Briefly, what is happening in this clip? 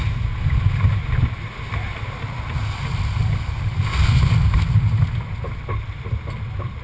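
Wind buffeting the microphone aboard a Dufour 45e yacht racing under sail, with water rushing along the hull.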